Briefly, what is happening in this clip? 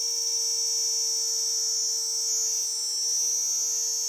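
A cicada singing: a steady, shrill, buzzing drone.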